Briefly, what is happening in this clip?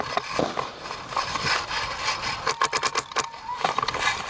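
Paintball markers firing in several bursts of sharp pops.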